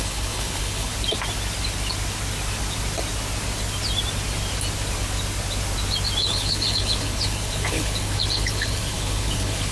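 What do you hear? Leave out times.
Outdoor bush ambience: scattered short, high bird chirps over a steady low hum, with a few faint clicks.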